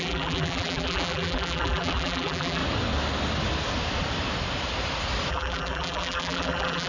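Sea surf washing in steadily over shoreline rocks, with a low rumble of wind on the microphone.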